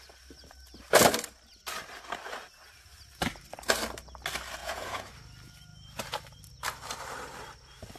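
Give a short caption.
Rocks being handled, knocking and clacking against each other in scattered sharp knocks with scraping between them.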